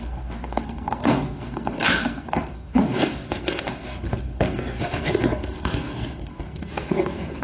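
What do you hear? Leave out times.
Plastic bubble wrap crinkling and rustling as it is handled and pulled open, with irregular sharp crackles.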